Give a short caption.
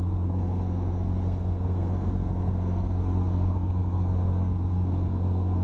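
Jabiru UL-450's four-cylinder air-cooled Jabiru engine and propeller at full takeoff power, heard from inside the cockpit as a loud, steady drone through the ground roll and climb-out.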